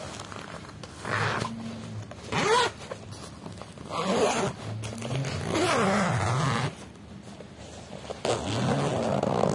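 Zipper on a fabric expandable travel bag being drawn along in several strokes, each lasting from about half a second to a second and a half, with fabric handling between them.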